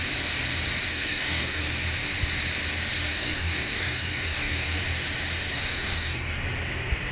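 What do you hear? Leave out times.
Gravity-feed automotive paint spray gun hissing steadily with compressed air as it sprays paint onto a car panel.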